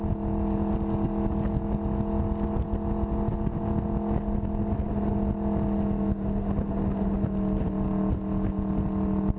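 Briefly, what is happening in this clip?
Honda VFR800's V4 engine running at a steady highway cruise.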